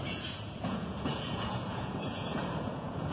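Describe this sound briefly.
Double-stack intermodal well cars rolling past with a steady rumble and clatter of steel wheels on rail, broken several times by brief high-pitched wheel squeals.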